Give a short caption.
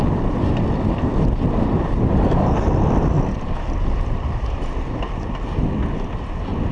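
Steady, loud wind rumble buffeting a chest-mounted action camera's microphone as a bicycle is ridden along a paved road.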